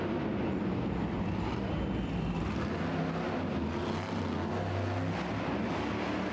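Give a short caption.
Monster truck engines running loud and revving, the pitch rising and falling as the trucks drive and jump.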